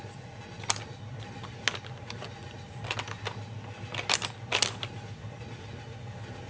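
Coloured pencils clicking against each other and a metal pencil tin as they are picked up and put down: a handful of sharp clicks, busiest about halfway through, over a steady low hum.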